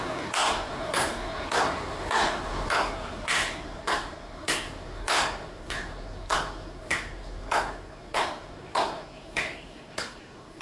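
Hand claps in a steady rhythm, a little under two a second, about twenty in all, as the arms swing together in front of the chest; the clapping stops near the end.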